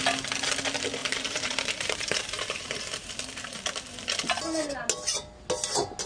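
Small amudi fish frying in hot oil in a kadai: a steady sizzle with scattered clinks of a utensil against the pan. The sizzle falls away about four seconds in, and a couple of short pitched calls follow near the end.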